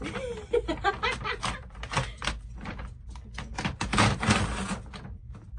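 Paper gift bag rustling and crinkling as hands reach into it and tug at what is inside, a dense run of crackles and rustles.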